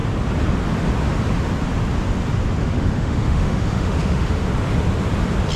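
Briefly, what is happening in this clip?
Black Sea storm surf: heavy waves breaking and washing up the shore in a steady, loud rush.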